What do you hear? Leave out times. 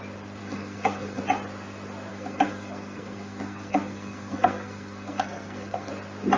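Irregular clicks and ticks of a computer mouse.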